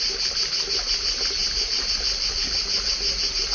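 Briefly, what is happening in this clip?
Steady, high-pitched chorus of insects: a dense, fast-pulsing drone that does not let up.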